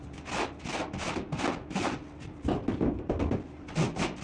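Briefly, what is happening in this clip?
A long-handled cleaning brush scrubbing and scraping along plaster walls and floor.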